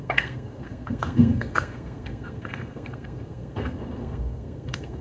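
A British Shorthair munchkin cat chewing and biting its food up close, a run of small irregular clicks with a louder bite about one and a half seconds in.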